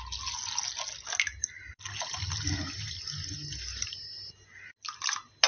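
Milk poured from a glass tumbler into a glass bowl, splashing and trickling steadily. Near the end a metal spoon stirs and clinks against the glass bowl.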